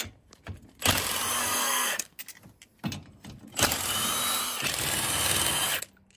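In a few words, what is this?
impact wrench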